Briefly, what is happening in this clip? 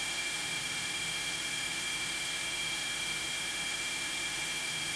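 Model helicopter's motor and rotor heard from inside its fuselage: a whine that rises in pitch as it spools up.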